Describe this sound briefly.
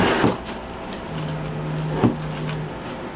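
Cardboard box and plastic-wrapped weight-bench parts being handled.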